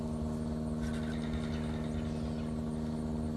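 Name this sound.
motor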